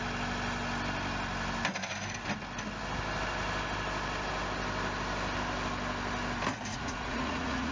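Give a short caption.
Case 580M backhoe's four-cylinder diesel engine running steadily, its speed stepping up and down a few times.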